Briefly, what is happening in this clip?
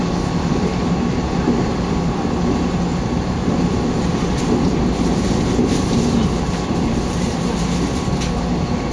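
Taiwan Railways passenger train running along the line, heard from inside the carriage: a steady rumble of wheels on rail with a few faint clicks from the track.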